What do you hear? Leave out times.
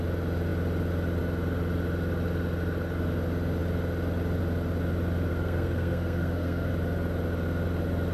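Single-engine light aircraft's engine and propeller running steadily in level flight, a loud constant drone heard from inside the cockpit.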